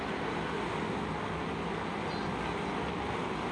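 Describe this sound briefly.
Several motorcycle engines running continuously at high revs as the bikes ride inside a steel-mesh globe of death. Together they make a loud, steady drone.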